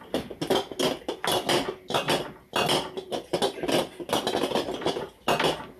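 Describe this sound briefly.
Sealed fridge compressor shaken and tipped by hand.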